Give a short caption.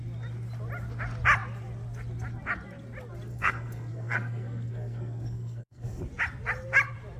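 Jindo dogs barking in repeated clusters of short, sharp barks and yips, over a steady low hum.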